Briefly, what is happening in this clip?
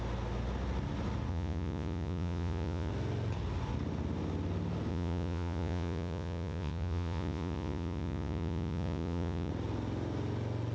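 Harley-Davidson Road Glide Special's Milwaukee-Eight V-twin, fitted with a Screaming Eagle torque cam and stage 2 tune, running on a chassis dyno.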